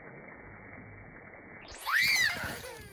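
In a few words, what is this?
splashing water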